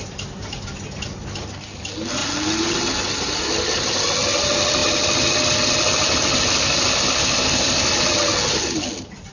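Electric motors of a model V 200 locomotive, fitted with two motors, whining under power as the voltage is turned up: a tone rising in pitch and then holding, over a steady hiss, while the locomotive pulls against a scale to measure its tractive force. The hiss and whine fade out near the end as the power is turned down, after a few light clicks in the first two seconds.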